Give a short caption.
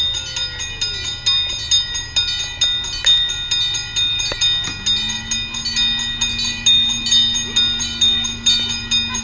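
Railroad crossing bell dinging rapidly and evenly while a train runs through the crossing, its low rumble underneath.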